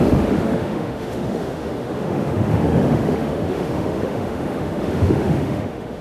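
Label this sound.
ocean waves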